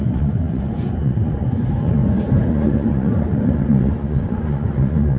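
Tram running along street track: a steady low rumble of wheels on the rails and the running gear.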